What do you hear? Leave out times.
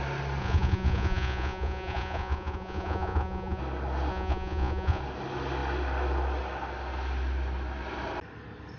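The four Allison T56 turboprop engines of a Lockheed C-130 Hercules run at low power as it taxis, giving a steady low propeller drone.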